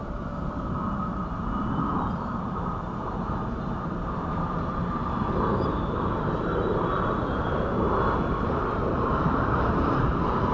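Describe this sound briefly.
Jet aircraft flying past over the airfield.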